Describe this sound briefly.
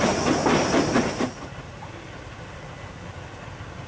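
Narrow-gauge Corpet-Louvet 0-4-0 steam tank locomotive running, heard close by: steam hissing over a quick, even beat.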